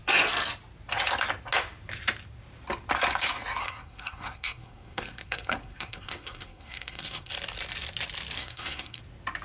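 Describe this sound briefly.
Diamond painting supplies being handled on a desk: small plastic drill containers in a wooden box, drill pens and plastic trays picked up and set down. It comes as a string of short, irregular rattles, clicks and rustles.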